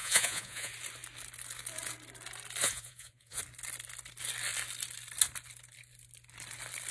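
A new fidget toy's packaging being torn open by hand: irregular crinkling and tearing, with a few sharper snaps.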